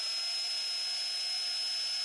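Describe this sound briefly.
Cordless drill with an 11/32-inch bit drilling through the steel bottom channel of a snowplow blade.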